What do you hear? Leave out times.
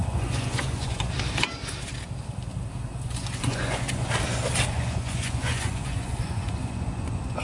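Metal clinks, clicks and scrapes of new brake shoes and their stiff return springs being worked onto an ATV drum-brake backing plate, over a steady low rumble.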